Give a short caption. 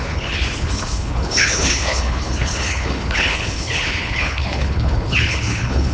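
Birds chirping.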